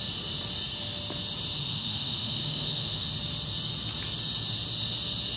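A steady, high-pitched chorus of cicadas droning without a break, with a low rumble underneath.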